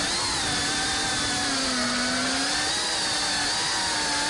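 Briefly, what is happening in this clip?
FPV racing quadcopter's brushless motors and propellers whining loudly.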